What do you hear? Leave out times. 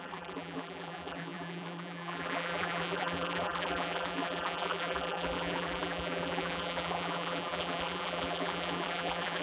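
Creek water flowing with a steady rush.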